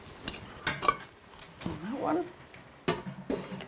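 Stainless steel stockpots being set down onto electric hot plates: a few separate metal clinks and knocks, with a cluster about three seconds in.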